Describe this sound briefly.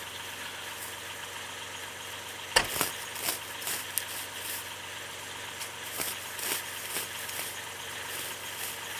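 New Holland TN75DA tractor's diesel engine idling steadily and faintly, with a few short sharp clicks and knocks over it.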